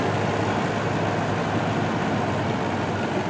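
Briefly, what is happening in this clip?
2008 Toyota Tundra's 5.7-litre V8 idling steadily under the open hood, its K&N cold air intake drawing air.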